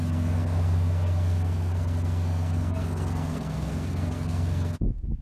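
Charter boat's engine running steadily at cruising speed, a loud low drone with the rush of the wake and wind over it. About five seconds in it cuts off abruptly, and irregular low bumps and rushes follow.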